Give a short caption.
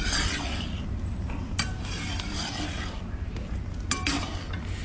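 A spoon stirring and scraping around a pot of milk boiling over a wood fire, with scattered clinks against the pot, over a steady low rumble.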